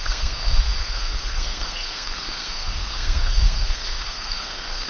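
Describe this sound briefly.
Outdoor ambience.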